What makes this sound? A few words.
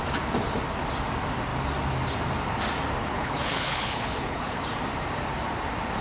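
street traffic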